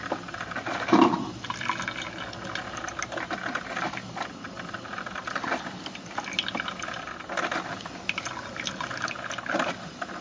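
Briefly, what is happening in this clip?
DeLonghi kMix drip coffee maker brewing: hot water gurgling and dripping through into the filter basket.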